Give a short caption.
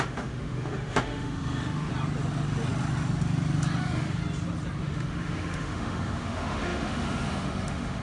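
Street traffic.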